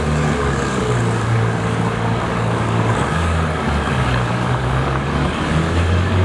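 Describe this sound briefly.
Porsche 911 GT3 RS Weissach's naturally aspirated flat-six engine running at low revs as the car pulls away slowly: a loud, steady low drone that shifts in pitch a few times.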